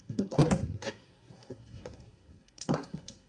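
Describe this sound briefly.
Handling knocks and thumps of audio gear and cables being moved about.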